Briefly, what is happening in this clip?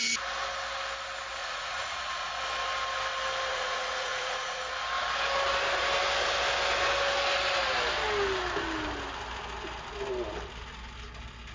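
Angle grinder running, its disc grinding down the metal end plate of a hatchet held in a vise, with a steady high whine.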